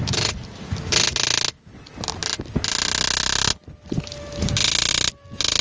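Hammer driving a 3/16-inch cold chisel into the metal rim around a washing machine transmission brake bearing, staking little burrs of metal over the bearing to hold it in. The taps come in quick runs of under a second, with a longer run about two and a half seconds in.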